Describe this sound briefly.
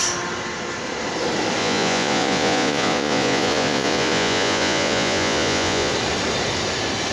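Freight train of double-deck car-transporter wagons passing at speed.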